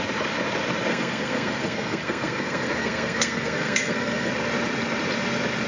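Shantui crawler bulldozer working, its diesel engine running with a steady clatter as it pushes a pile of dirt.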